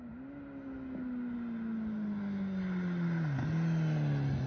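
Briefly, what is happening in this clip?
Kawasaki ZX-10R sportbike's inline-four engine running, its note falling steadily in pitch.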